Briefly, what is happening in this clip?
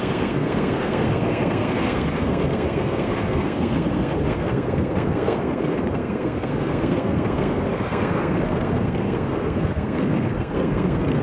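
McDonnell Douglas MD-11F freighter's jet engines running in a steady roar as the aircraft rolls out down the runway just after touchdown.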